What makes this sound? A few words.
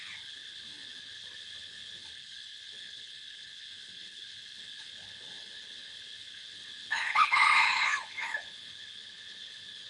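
rooster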